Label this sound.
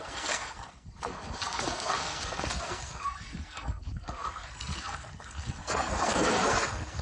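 water splashing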